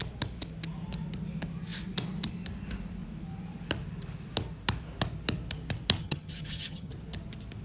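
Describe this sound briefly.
Hands handling and working small building materials, with irregular scratching, rubbing and light taps.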